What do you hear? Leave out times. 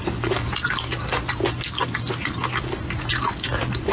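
Close-miked eating of chicken feet in chili sauce: wet chewing, sucking and lip smacks as a dense run of small irregular clicks, with a few louder wet bursts now and then, over a low steady hum.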